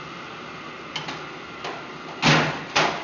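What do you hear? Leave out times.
Microplex F60 continuous-form printer running with a steady hum and a held whine.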